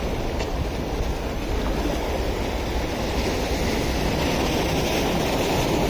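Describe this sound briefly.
Sea waves washing and breaking over shoreline rocks, with wind buffeting the microphone.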